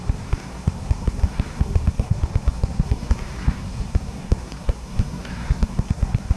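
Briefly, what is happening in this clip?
A person running through woodland leaf litter.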